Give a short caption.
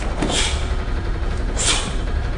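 Taekwondo pattern being performed.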